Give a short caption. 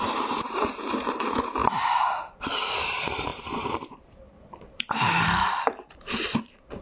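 Close-miked eating sounds: broth sipped and noodles slurped from cup-noodle bowls, in four long, loud stretches with short pauses between.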